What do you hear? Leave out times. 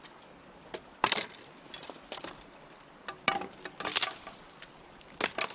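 Irregular crackling and rustling of dry leaf litter and twigs, with scattered clicks of small stones, from someone moving barefoot over rocks and rummaging among them.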